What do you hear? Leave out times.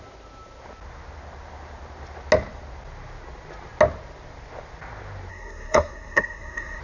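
A heavy throwing knife, the Cold Steel Perfect Balance Thrower, striking a wooden target.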